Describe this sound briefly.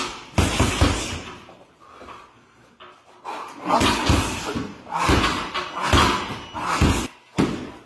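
Repeated impacts from MMA training: strikes or bodies hitting pads, a bag or mats, landing in quick irregular clusters with short pauses between.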